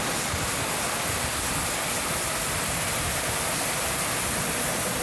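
Steady rushing noise of O gauge toy trains rolling on three-rail track, even and unbroken with a strong hiss.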